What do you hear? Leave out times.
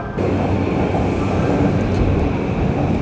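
A train running.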